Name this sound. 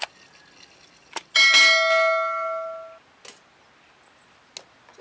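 kerosene heater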